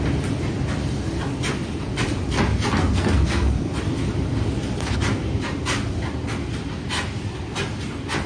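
Motorised treadmill running at walking pace with a low steady hum, and a child's bare feet patting on the moving belt about twice a second.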